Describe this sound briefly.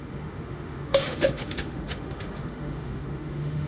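Kitchen cookware clinking.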